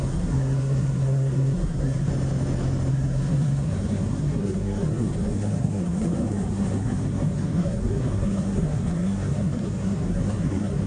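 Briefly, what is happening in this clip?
Cabin drone of a Cessna 421C's twin piston engines and propellers on approach, a steady hum with a few strong tones.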